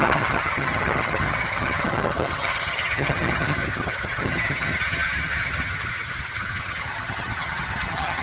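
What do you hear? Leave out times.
Busy street ambience: many people's voices mixing into a steady chatter.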